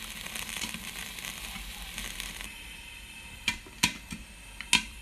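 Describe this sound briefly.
Popcorn popping in a pan under a glass lid: a steady sizzle with frequent small pops.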